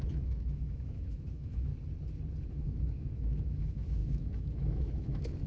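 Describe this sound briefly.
Car driving down a bumpy dirt road, heard from inside the cabin: a steady low rumble of engine and tyres, with occasional short rattles and clicks as the car jolts.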